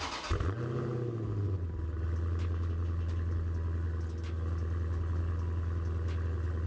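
2021 Dodge Challenger Scat Pack's 6.4-litre HEMI V8 starting up through its exhaust, flaring in revs about half a second in, then settling into a steady, deep idle.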